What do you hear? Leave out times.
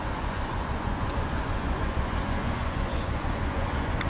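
Low, steady engine hum and rumble of a ship, with a quick regular throb under a hiss.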